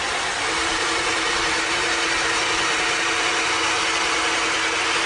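A shop vacuum running steadily: an even rush of air over a low motor hum, cutting off sharply at the end.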